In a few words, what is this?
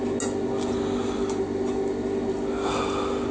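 cutlery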